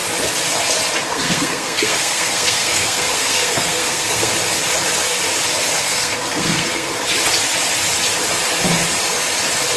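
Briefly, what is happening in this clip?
Bathroom tap running steadily into a sink while a face is rinsed with lukewarm water. The hiss of the stream dips briefly a few times.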